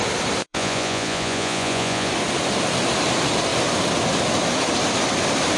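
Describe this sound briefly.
Sea surf breaking and washing up the shore, the rushing noise swelling and fading with the waves.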